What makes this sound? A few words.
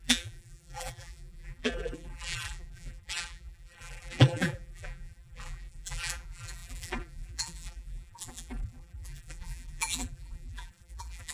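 spoon and bowl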